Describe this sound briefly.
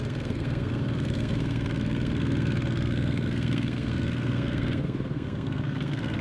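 Two-wheel walking tractor's single-cylinder diesel engine running steadily under load, pulling a loaded trailer.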